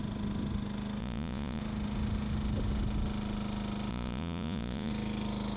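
Sailboat's auxiliary engine running steadily under way, a constant hum, with wind buffeting the microphone around two and a half seconds in.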